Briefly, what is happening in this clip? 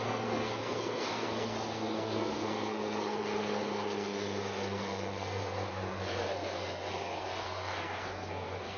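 Fuji T-7 trainer's single turboprop and propeller, a steady drone as the plane flies low past with gear down, the tone dropping slightly in pitch as it goes by.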